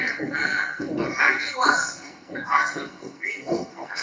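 A man talking in a continuous run of speech, lecturing over a video call.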